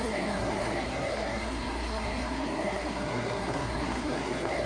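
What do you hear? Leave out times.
Shark Navigator upright vacuum running steadily while pushed over a thick carpet: a constant motor hum and whine, with a light crunch of small debris being sucked up now and then.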